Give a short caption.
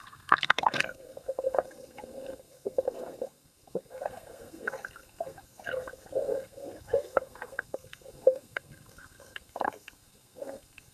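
Underwater sound picked up by a camera in a waterproof case held beneath the sea, muffled by the case: an irregular run of gurgling sloshes and small knocks.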